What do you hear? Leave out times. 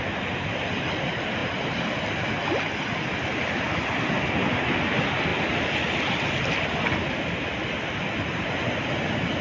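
Sea waves breaking and washing up on a beach.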